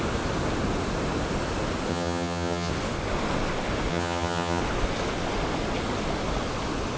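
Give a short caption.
Ocean surf breaking and washing around in a steady, even rush, with heavy low rumble.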